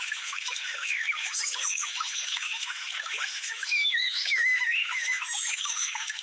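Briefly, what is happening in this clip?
Steady rush of running water, like a stream, with small songbirds chirping and twittering in quick short phrases throughout.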